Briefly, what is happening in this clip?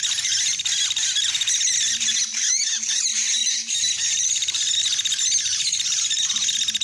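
Pelatuk beras bird lure call: dense, rapid, high-pitched chirping that runs almost without a break.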